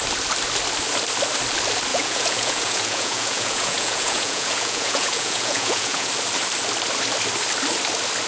Costa Rica 2 Stream with Insects
ambiance, central-america, costa-rica, field-recording, insects, nature, stream, summer, waterfall